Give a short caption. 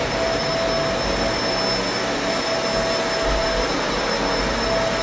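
Upright vacuum cleaner running steadily on a rug, a constant rush of air with a high whine; a lower hum comes and goes as it is pushed back and forth.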